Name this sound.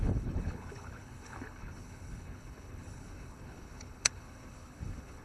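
wind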